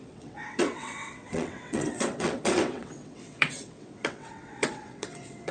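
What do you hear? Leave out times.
Kitchen knife mincing shredded carrot on a wooden cutting board.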